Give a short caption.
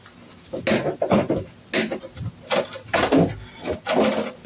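Irregular clicks, knocks and rustling as a 10-gauge copper cable and its wires are handled and pushed into a metal breaker panel.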